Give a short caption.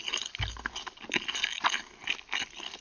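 Metal spoon clinking and scraping against a ceramic soup bowl and a plastic rice tub as vegetable soup is spooned over rice, with many irregular sharp clinks.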